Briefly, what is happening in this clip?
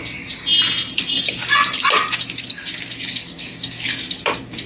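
Wooden spoon scraping and knocking against a metal mesh strainer over a plastic bowl as grated coconut is pressed to squeeze out its milk: scattered clicks and taps.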